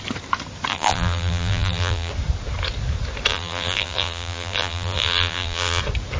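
Biting and chewing roasted rabbit meat, with scattered crisp crunches and clicks. A low steady rumble comes in about a second in.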